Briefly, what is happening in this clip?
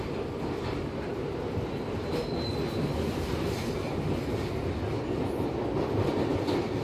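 R62 subway car pulling out of a station and picking up speed. The motors whine up in pitch early on, and the wheels clatter over rail joints, growing steadily louder.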